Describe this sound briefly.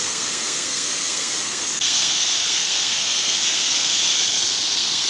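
Water pouring over a dam spillway into churning water below.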